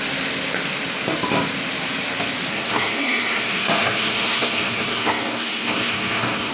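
Chicken gizzards, liver and feet sizzling in hot oil and masala in a metal kadai, stirred with a flat metal spatula that scrapes and knocks against the pan about seven times over a steady sizzle; the loudest knock comes about halfway through.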